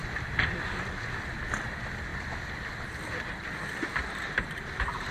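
Steady rushing of wind and water aboard a sailboat under sail, with a few sharp clicks now and then.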